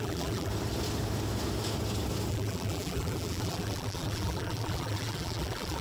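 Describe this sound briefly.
An engine or motor running steadily at one pitch, with a constant low hum and no change in speed.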